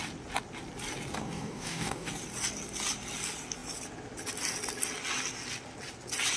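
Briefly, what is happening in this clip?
Scissors cutting through a plastic bubble mailer, the plastic crinkling and crackling in irregular snaps as it is cut and pulled open.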